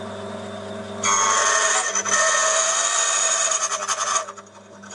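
Key-cutting machine motor running with a steady hum; about a second in, its cutter bites into the key blank with a loud rasping grind for about three seconds, cutting the notch for the first pin's depth, then the motor runs on alone.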